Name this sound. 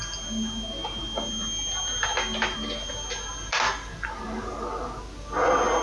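clicks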